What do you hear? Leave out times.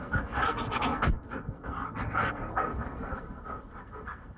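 Shepherd dogs panting rapidly close by, with four sharp knocks spread through.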